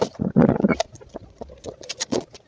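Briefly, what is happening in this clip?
A marble rattling and clicking as it rolls through a long run of plastic tubing, with irregular clusters of louder knocks where it bumps along the tube.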